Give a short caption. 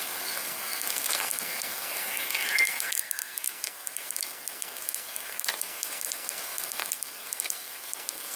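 Knife whittling a wooden stick.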